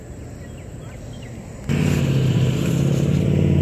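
A motor engine running steadily, starting abruptly about two seconds in over a faint outdoor background.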